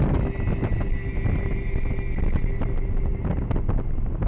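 Wind buffeting hard on the microphone of a motorcycle moving at road speed, over the rumble of the bike and tyres on the road.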